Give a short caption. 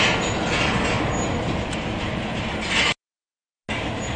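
Overhead chain conveyor of a hanging-basket chicken and duck frying line running, a steady mechanical rumble and rattle.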